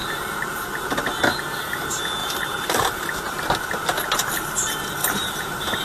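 Steady in-cabin road and engine noise of a car driving slowly, with scattered clicks and knocks inside the cabin and one sharp knock about two and a half seconds in, the loudest sound.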